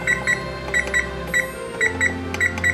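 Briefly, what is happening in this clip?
Electric oven's touch control panel giving a short high beep with each press as the kitchen timer is tapped up one minute at a time: about twenty beeps in quick, uneven succession.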